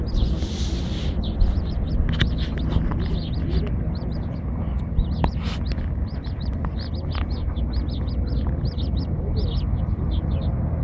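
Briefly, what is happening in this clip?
Eurasian coot chick peeping.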